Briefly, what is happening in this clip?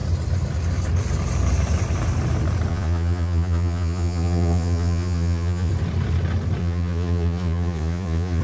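A car engine running steadily and loudly, with a deep, even low-pitched drone.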